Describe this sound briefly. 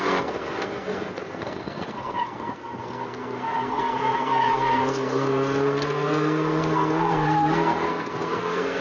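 Toyota Corolla AE86's four-cylinder engine under hard driving, heard from inside the cabin, its revs rising and falling again and again through the corners.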